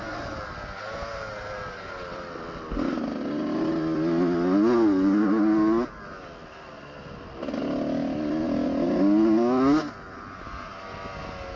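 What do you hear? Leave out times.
Honda CR125 two-stroke single-cylinder motocross engine revving hard in repeated bursts, the pitch climbing through each burst and falling away as the throttle shuts, about half a dozen times. A few sharp knocks come in between.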